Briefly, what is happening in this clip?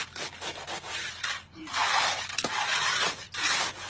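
Concrete hand float scraping back and forth over fresh concrete in heavy rubbing strokes, smoothing and levelling an uneven section of the slab. The strokes come in runs, some quick and evenly spaced, others blending into continuous rubbing, with short pauses between runs.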